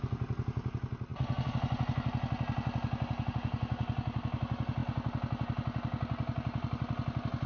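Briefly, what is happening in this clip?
Kamco power tiller's single-cylinder diesel engine running steadily under load as it drives the tiller through a flooded paddy, puddling the mud, with a fast, even chugging.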